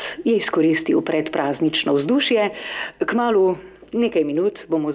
corridors, mladinska - radio dwarf
after more then a minute of this interesting sound curves speaker explained this was radio dwarf